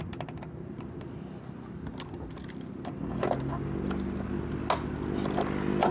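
Hand rivet puller setting Cherry Max blind rivets in an aluminium door-sill bracket: light metallic clicks and clinks, with three sharp snaps about a second apart in the second half. A steady low hum comes in about halfway through.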